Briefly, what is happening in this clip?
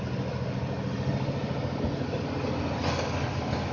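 A bus engine runs steadily, heard from inside the passenger cabin.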